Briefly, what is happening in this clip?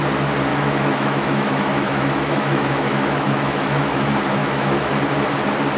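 Large drum fan behind a wire grille running steadily: an even rush of moving air with a steady hum underneath.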